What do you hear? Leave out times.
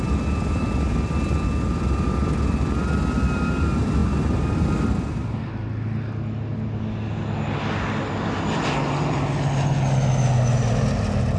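Propeller aircraft engines flying past.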